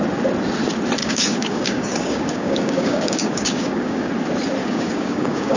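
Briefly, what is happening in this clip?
Wooden craft sticks being handled and laid on a tabletop: scattered light clicks and taps at irregular intervals over steady faint room noise.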